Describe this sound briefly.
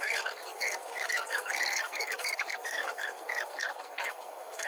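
Many birds chirping together, a dense, unbroken stream of short, quick, high calls over a faint steady background hum.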